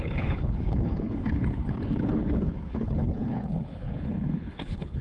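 Wind buffeting the microphone, with the engine of a pickup-mounted snowplow truck driving past close by.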